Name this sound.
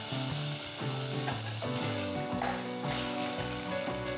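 sizzling ghee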